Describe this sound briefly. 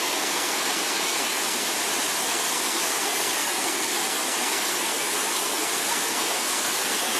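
River rapids: whitewater rushing over rocks, a loud, steady, even rush.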